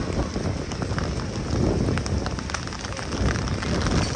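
Rain falling on a city street: a steady hiss with many small, scattered drop ticks over a low rumble.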